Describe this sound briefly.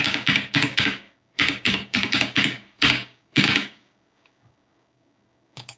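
Typing on a computer keyboard: about a dozen quick keystrokes in short runs.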